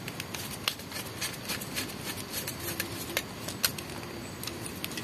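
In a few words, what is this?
screwdriver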